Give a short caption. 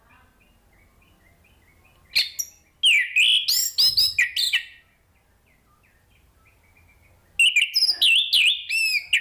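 Caged orange-headed thrush singing in full voice, in three loud bouts of fast, varied whistled phrases with short pauses between them.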